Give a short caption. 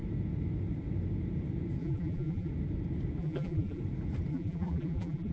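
Steady low roar of a Boeing 737-800 in flight, heard inside the cabin: its CFM56-7B engines and the airflow over the fuselage, with a faint steady whine above the roar. A few light clicks are scattered through it.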